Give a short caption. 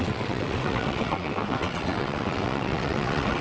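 A Pakistan Railways express train passing at high speed.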